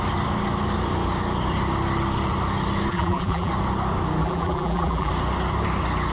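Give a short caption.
Rental go-kart being driven flat out on an indoor concrete track, heard from on board: a steady, loud motor hum with tyre noise, and short tyre squeals as it slides through the corners several times.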